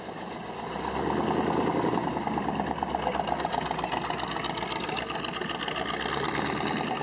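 Early-1970s Ford Mustang fastback's engine running, getting louder about half a second in as the car pulls away, with an even pulsing exhaust note.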